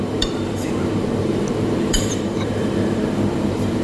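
A metal spoon clinking lightly against a ceramic plate a few times as grapefruit segments are set down, the sharpest clink about two seconds in, over a steady low hum.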